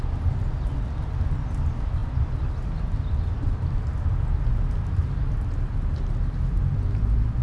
all the mornings of the ... - apr 2 2013 tue